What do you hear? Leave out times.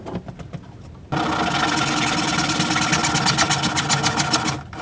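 Hand saw cutting through a thin wooden strip. A few light scrapes come first.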